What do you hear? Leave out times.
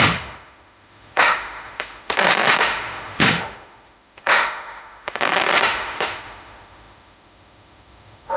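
Aerial fireworks going off in a quick series.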